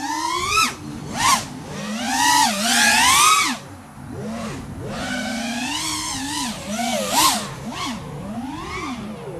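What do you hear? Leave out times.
6S FPV freestyle quadcopter's brushless motors and propellers whining, the pitch rising and falling constantly with the throttle.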